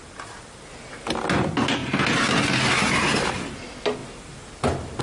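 Metal baking tray clattering and scraping as it is slid onto the oven's wire rack, then the oven door shutting with a sharp knock about a second before the end.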